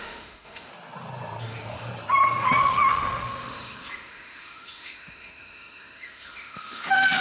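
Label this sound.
elephant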